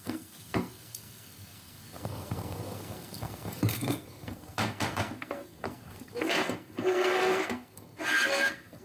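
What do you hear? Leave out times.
Wooden spatula stirring and scraping thick onion-masala paste around a stainless steel kadai, the paste sizzling faintly as it fries in oil.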